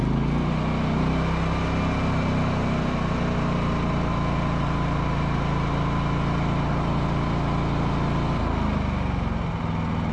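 Predator 9500 inverter generator's engine running steadily just after starting, held at full speed with the eco throttle off. Its pitch shifts briefly about eight and a half seconds in, then settles.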